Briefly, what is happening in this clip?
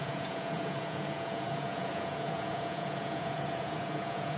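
Steady mechanical hum and whir of a running motor.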